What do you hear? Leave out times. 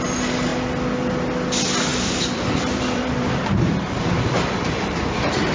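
Concrete block plant's paver-handling gripper robot and conveyor running.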